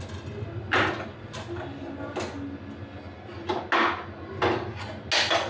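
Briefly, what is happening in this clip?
Gas stove burner being lit under a pot of noodles: a string of sharp igniter clicks, about eight of them at uneven intervals, some loud, over a faint steady hum.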